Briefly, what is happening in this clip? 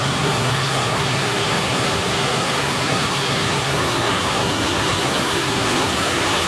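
Steady din of running machinery in a ship's engine room, dense noise across the range with a few low steady hum tones mixed in.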